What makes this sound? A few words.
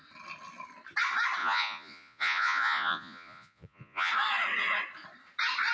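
dog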